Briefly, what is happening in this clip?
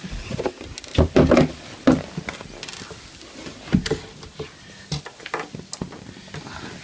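Scattered handling knocks, clicks and rustles: the camera being moved about and Lego pieces set down on a wooden tabletop.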